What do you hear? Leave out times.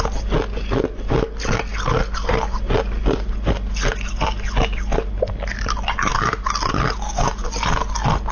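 Clear ice cubes bitten and chewed: a dense, unbroken run of sharp cracks and crunches.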